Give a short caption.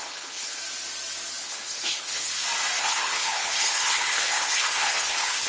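Unimig Razor Cut 45 plasma cutter on a CNC table cutting holes in 1.6 mm (16-gauge) steel plate.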